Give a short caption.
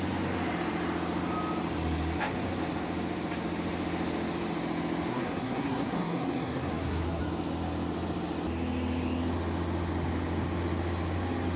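Tata Hitachi EX200 excavator's diesel engine running steadily under hydraulic load as the boom and bucket dig through wet mud.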